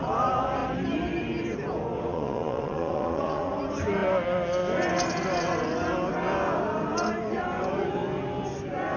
Av. des Arts, Saint-Josse-ten-Noode, Belgique - Demonstration - songs for Ukraine
Songs - hymns.
Tech Note : Ambeo Smart Headset binaural → iPhone, listen with headphones.
Brussel-Hoofdstad - Bruxelles-Capitale, Région de Bruxelles-Capitale - Brussels Hoofdstedelijk Gewest, België / Belgique / Belgien, 6 March